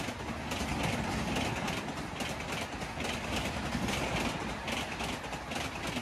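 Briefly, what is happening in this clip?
Express passenger train behind a WAP7 electric locomotive passing at speed, about 90 km/h.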